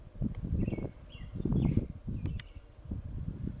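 Wind buffeting the microphone in uneven low gusts, with a bird giving a few short chirps around the middle.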